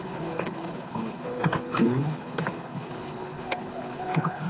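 Computer keyboard typing: a handful of separate, irregularly spaced key clicks.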